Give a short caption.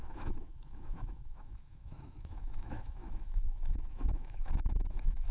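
Wind buffeting hard on the microphone over the rattle and knocks of an aluminium hardtail mountain bike, a 1994 GT Zaskar LE, bumping fast down a dirt trail.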